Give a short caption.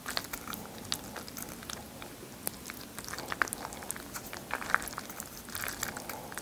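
Metal fork and spoon working through creamy carbonara spaghetti on a wooden tray: soft sticky squishes of the noodles and many scattered light clicks of the utensils.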